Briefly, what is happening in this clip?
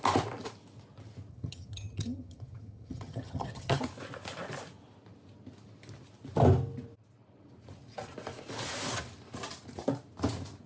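Cardboard box being unpacked: packing tape torn open, flaps folded back, bubble wrap crinkling, and metal rotisserie parts clinking.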